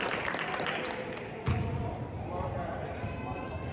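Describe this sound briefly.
Basketball bouncing on a gym court several times.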